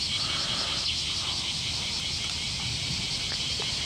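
Steady high-pitched insect chorus, a shrill buzz with a fast pulse, with a couple of faint light clicks about three and a half seconds in.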